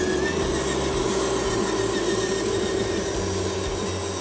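Electric motor and gearbox of a radio-controlled 'Globe Liner' cab-over truck whining steadily as it drives through mud.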